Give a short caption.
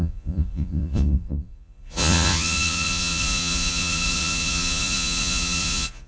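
Power ratchet spinning out the 13 mm brake caliper bolts on a 1994 Ford F-150: two long runs of steady motor whine, each rising quickly to speed.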